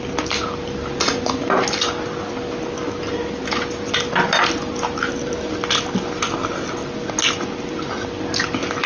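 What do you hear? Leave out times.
Close-miked wet eating sounds: a bare hand squishing rice into chicken curry gravy on a plate.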